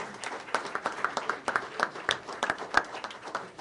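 Small audience applauding, with separate hand claps heard distinctly rather than as one steady wash.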